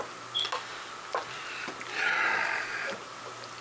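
A wooden spatula stirring thick shrimp alfredo in a frying pan: three light taps against the pan in the first second and a half, then a short stretch of scraping and stirring through the sauce about halfway through.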